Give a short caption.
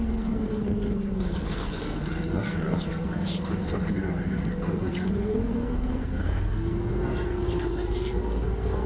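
Car engine running, heard from inside the cabin.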